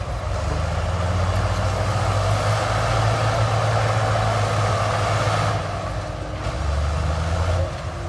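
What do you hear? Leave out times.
Heavy diesel engine working, its sound swelling under load several times and easing back in between.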